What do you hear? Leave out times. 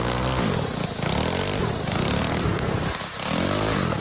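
Small gasoline engines of drift karts revving up and down as they are driven hard.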